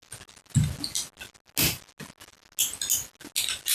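Plastic K'nex rods and connectors clicking as they are handled and pressed together, a scatter of small clicks with two sharper snaps, one near two seconds in and one just before the end.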